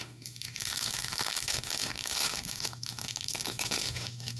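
Silver foil wrapper of a Panini Select trading card pack being torn open and crinkled by hand: crackling rustles with a short lull soon after the start, dying away near the end.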